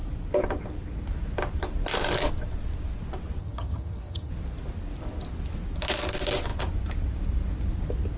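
Wet handling of a live octopus on a wooden board: small sticky clicks, with two louder crackly, squelching bursts about two and six seconds in as it is pulled at and lifted.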